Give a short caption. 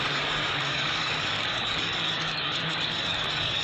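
Gptoys Aviax F2C quadcopter's motors and propellers running steadily, picked up close by the drone's own onboard camera microphone as a loud, unbroken buzzing hum with hiss.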